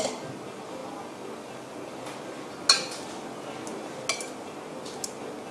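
Metal kitchen tongs clinking against a ceramic serving plate as food is arranged: a handful of short, sharp clinks, the loudest about three seconds in, over a steady low room hiss.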